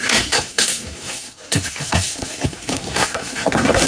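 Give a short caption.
Cardboard box and foam packing sheet being handled as a car stereo head unit is unpacked.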